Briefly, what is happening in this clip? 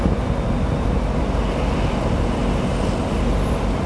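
Ferrari California's power-folding hard top closing: a steady mechanical whirr and hum from the roof mechanism.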